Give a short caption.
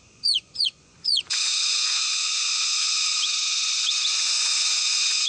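A chicken chick peeping loudly and insistently.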